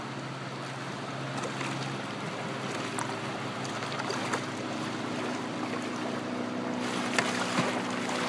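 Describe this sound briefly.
Water splashing and sloshing around a small kayak as the paddler tips over and rolls back up, with the paddle blades slapping and pulling through the water.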